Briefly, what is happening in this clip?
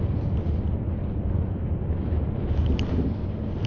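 Cabin noise of a moving bus: a steady low rumble of engine and road, with a few brief sharper noises from the fittings.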